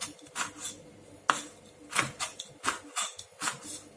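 Kitchen knife slicing small red Thai chilies on a wooden cutting board: about a dozen faint, irregular taps of the blade on the board, with one sharper tap about one and a half seconds in.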